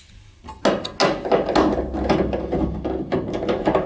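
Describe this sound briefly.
Screwdriver undoing the screws in a tumble dryer's sheet-metal back panel, in four spells of quick clicking turns with short pauses between.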